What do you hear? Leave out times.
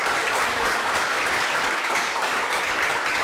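A roomful of people applauding.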